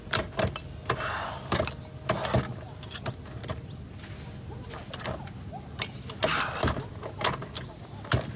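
An aluminium rooftop-tent ladder being handled and set in place: a dozen or so sharp metal clicks and knocks at uneven intervals, the loudest about six and a half seconds in, with brief scraping or rustling between them.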